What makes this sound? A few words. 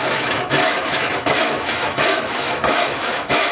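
handsaw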